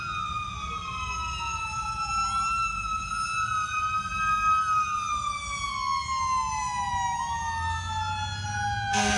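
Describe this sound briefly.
Several emergency-vehicle sirens wailing at once, their pitches rising and falling out of step with each other.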